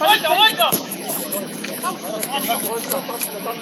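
Footballers shouting to each other on the pitch, with a single sharp thud of the ball being struck about a second in, then fainter voices in the background.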